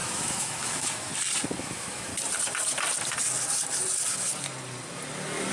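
Hand-tool work on a Toyota 2C diesel engine's timing-belt end: sharp metallic clicks and taps of a wrench against the engine. They come singly at first, then in a quick cluster about two to three seconds in.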